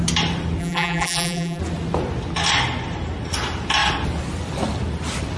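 Metal clinks and knocks from a swivel caster wheel and its steel mounting plate being handled against a steel machine frame, with short scraping sounds in between. The sharpest knock comes near the end.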